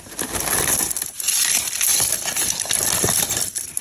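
Packaging crinkling and rustling as it is handled: a dense, continuous run of small crackles.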